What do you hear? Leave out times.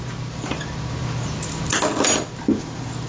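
Small metallic clicks and clinks as a Kodak Retina IIIc camera body and its small parts are handled.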